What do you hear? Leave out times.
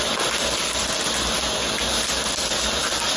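Clear plastic poultry shrink bag crinkling and rustling as a plucked chicken is bagged and the bag twisted shut. A few sharp crackles stand out over a steady low hum.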